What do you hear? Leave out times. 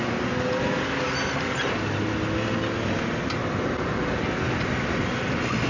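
Open safari vehicle driving along a bumpy dirt track: steady engine hum under rumbling road noise, with a few sharp knocks from the vehicle jolting.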